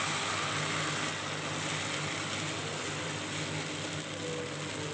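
Ragi milk pouring into a pan of hot ghee, sizzling and splashing in a steady hiss that eases slightly toward the end.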